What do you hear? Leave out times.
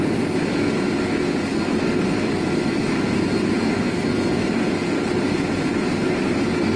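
A steady low mechanical hum for most of the stretch.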